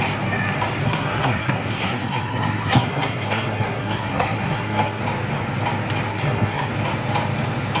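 Steady low rumbling background noise with a hiss, and a few faint light clicks.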